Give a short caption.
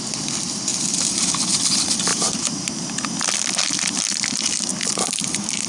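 Foil food pouch crinkling and rustling as its contents are shaken out into a metal mug.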